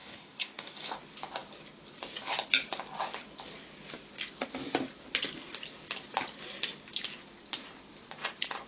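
A metal spoon clicking and scraping against a plastic bowl as food is scooped out, in irregular small clicks.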